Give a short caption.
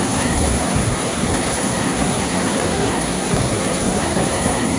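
Steady rush of river water.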